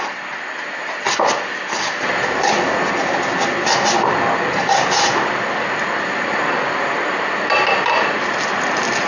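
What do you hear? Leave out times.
A cucumber being run down a plastic julienne slicer into a bowl.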